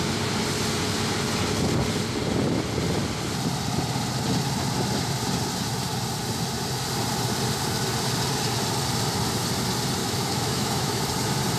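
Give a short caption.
Claas Lexion 600 combine harvester working a grain crop: its engine and threshing machinery run steadily under load as the header cuts standing grain.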